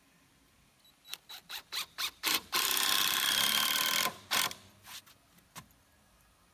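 Cordless drill driving a screw into a wooden deck board: a few short trigger blips to start the screw, then a steady run of about a second and a half, and one more short blip to seat it.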